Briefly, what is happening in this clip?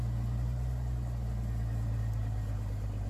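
Heavy vehicle engine idling steadily at a low, even pitch.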